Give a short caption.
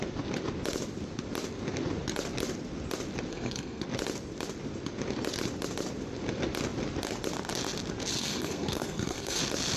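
Fireworks display.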